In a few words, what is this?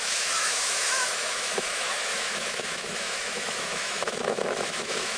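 ocean waves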